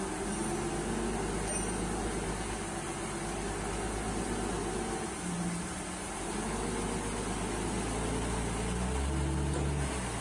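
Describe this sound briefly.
Forklift engine running and manoeuvring close by.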